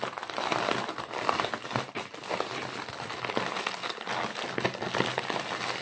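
Clear plastic packaging crinkling and rustling as it is handled, with many small, irregular crackles.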